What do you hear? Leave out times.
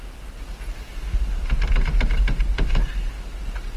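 Wind buffeting the camera microphone on a small sailboat gets under way, as a steady low rumble.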